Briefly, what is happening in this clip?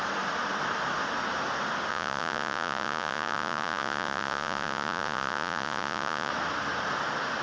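Steady rushing background noise with a faint low hum.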